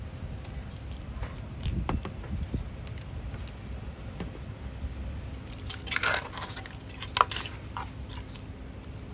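Food-preparation handling noise: irregular clicks, crunches and squishes of food and utensils being worked, over a steady low background rumble. A denser cluster comes about five and a half seconds in, and a sharp click follows about a second later.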